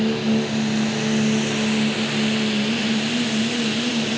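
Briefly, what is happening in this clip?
Turbocharged pro stock diesel pickup truck under full throttle pulling a weight-transfer sled, its engine running loud and steady with a high turbo whistle that climbs in pitch.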